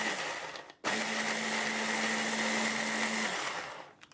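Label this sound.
blender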